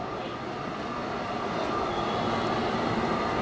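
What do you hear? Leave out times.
JR West 521 series electric train at the platform: a steady rush of train noise.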